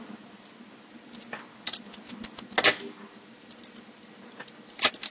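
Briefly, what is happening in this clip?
Scattered faint clicks and taps of wires, crimp connectors and a screwdriver being handled on a small timer relay board over a clear plastic container, with a few sharper clicks.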